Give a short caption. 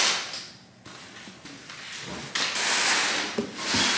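Large cardboard shipping box being handled: its flaps and sides scraping and rustling in three long noisy bursts, the first the loudest.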